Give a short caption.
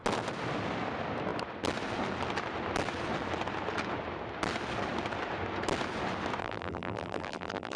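Daytime fireworks barrage: a dense, unbroken crackle of firecrackers and bangs.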